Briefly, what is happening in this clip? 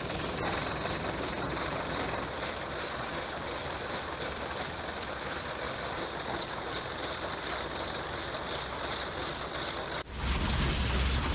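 Antique rock crusher running: a steady clatter of machinery.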